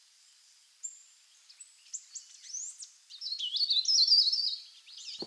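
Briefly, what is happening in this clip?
Birdsong.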